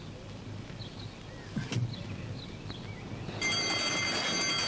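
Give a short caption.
A sports car's starter motor cranking in three short bursts without the engine catching: the car is out of fuel.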